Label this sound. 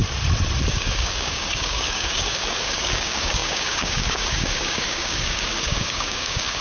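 stream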